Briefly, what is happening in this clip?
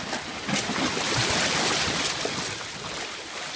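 Seawater surging and washing through the gaps between concrete tetrapod blocks of a breakwater.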